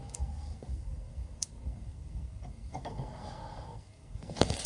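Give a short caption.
Scattered small metal clicks and light rustling from an Allen key and small screws being handled and turned in a 3D printer's linear-rail carriage.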